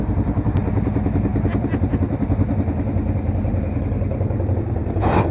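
Off-road vehicle engine running steadily, with a short burst of noise near the end.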